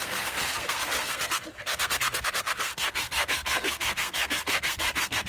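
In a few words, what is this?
sanding block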